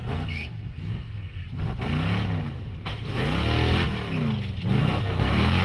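Off-road 4x4 truck's engine revving up and down again and again under hard load as it climbs a steep rocky slope, with tyres spinning and scrabbling in loose dirt and rock. The revving and tyre noise get louder from about halfway in.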